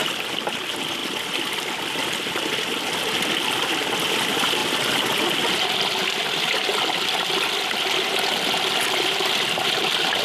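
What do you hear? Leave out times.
Tap water pouring steadily into a full metal basin and splashing over its rim onto concrete.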